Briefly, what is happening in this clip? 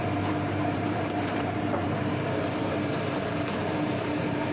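Automatic soap-bar wrapping and packing machine running, a steady mechanical hum with a strong low drone.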